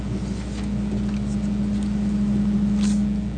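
A steady low hum held at one pitch, swelling slightly and then stopping about three seconds in, over a constant deeper buzz.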